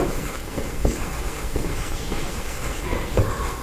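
Marker pen writing on a whiteboard: faint, irregular taps and strokes as letters are written.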